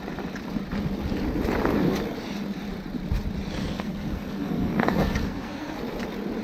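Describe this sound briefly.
Mountain bike rolling over a leaf-strewn dirt trail: tyre noise over the dry leaves and dirt.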